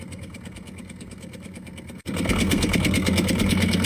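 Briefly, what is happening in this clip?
Fishing boat's engine running steadily with a fast, even pulse.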